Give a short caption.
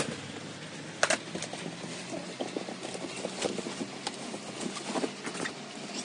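Unpacking noise: plastic wrap crinkling and a cardboard box rustling as plastic wardrobe parts are pulled out and stacked, with scattered clicks and knocks.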